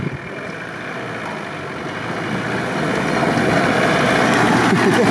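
Off-road vehicle's engine running, growing steadily louder as it drives up close on snow.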